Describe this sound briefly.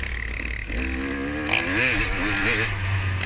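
Motocross dirt bike engine under hard riding, its pitch climbing and dropping again and again as the rider accelerates, shifts and backs off, heard from on the bike with wind rush and bumps on the microphone.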